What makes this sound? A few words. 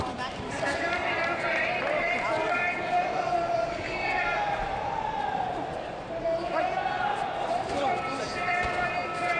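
shouting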